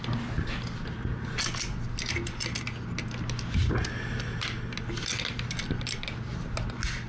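Scattered light metallic clicks and clinks, about a dozen irregular taps with the sharpest near the end, over a faint steady low hum: tools and aluminum parts being handled during a boat compartment build.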